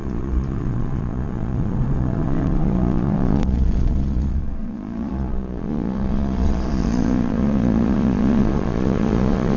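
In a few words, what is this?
car engine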